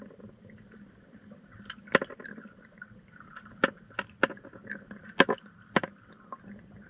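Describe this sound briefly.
Underwater sound in a swimming pool, picked up by a submerged camera.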